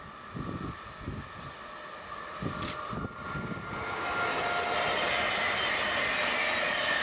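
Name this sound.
passenger train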